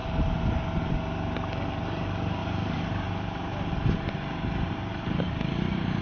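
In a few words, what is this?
ferry engine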